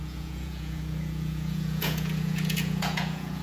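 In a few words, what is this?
window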